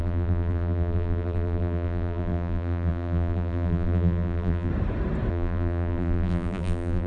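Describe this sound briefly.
Car cabin noise while driving.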